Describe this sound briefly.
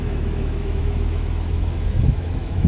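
Truck engine running with a steady low rumble.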